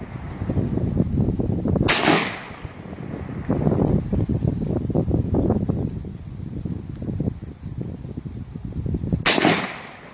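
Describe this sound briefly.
Four rifle shots from a Yugoslav SKS semi-automatic 7.62×39 mm carbine.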